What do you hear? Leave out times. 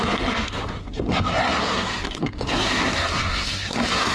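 Ice being broken up and shovelled, a run of crunching and scraping in long bursts with brief pauses between.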